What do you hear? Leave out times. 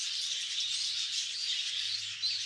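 Birds chirping and chattering continuously in a dense chorus of high calls.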